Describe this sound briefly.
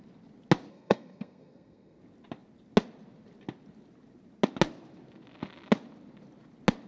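Aerial firework shells bursting in a display.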